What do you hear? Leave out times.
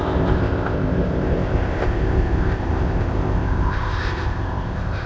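Motorcycle engine running steadily at riding speed, a low even drone mixed with wind and road noise on a helmet-mounted microphone.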